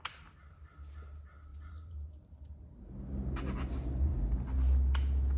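A toggle switch clicks on sharply. About three and a half seconds later the turn-signal flasher relay starts clicking as the bulbs blink, two clicks about a second and a half apart, over a low hum that rises about three seconds in.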